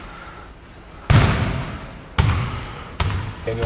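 A basketball bouncing three times on a hard court, about a second apart. Each bounce is sharp and rings on in the large hall.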